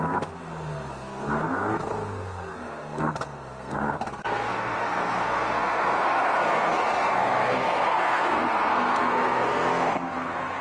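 Straight-piped Alfa Romeo Giulia exhaust revved three times while parked, each rev rising and falling, with sharp popping on the overrun. About four and a half seconds in, it gives way to steady, loud road and wind noise inside a moving car.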